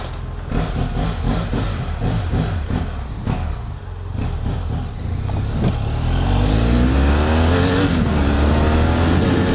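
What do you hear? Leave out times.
BMW F800GS motorcycle's parallel-twin engine ticking over.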